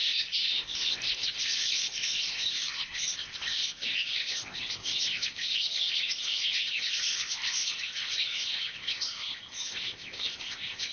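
A flock of budgerigars chattering and chirping without a break, many calls overlapping.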